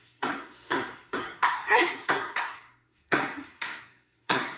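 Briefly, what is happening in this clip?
Ping pong rally.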